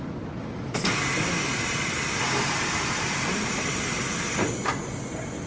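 Tire-changing machine's pneumatics: a sharp click about a second in, then compressed air hissing steadily for about four seconds, ending with two clicks as the valve shuts.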